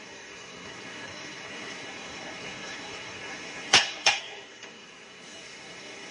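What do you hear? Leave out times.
Automatic circumferential seam welder running on an LPG cylinder body as it turns, a steady hiss and machine noise.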